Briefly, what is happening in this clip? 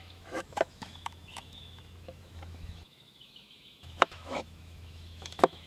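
Large kitchen knife slicing bell peppers on a wooden cutting board: irregular sharp knocks of the blade hitting the board, a few louder strikes standing out. A high, rapid chirping trill runs in the background at times.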